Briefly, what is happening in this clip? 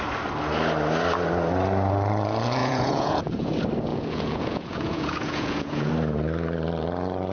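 Lancia Delta Integrale rally car's turbocharged four-cylinder engine accelerating hard, its note climbing in pitch.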